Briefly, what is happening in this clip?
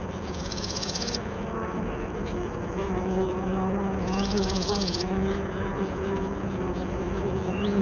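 Summer meadow insects: flies and bees buzzing past.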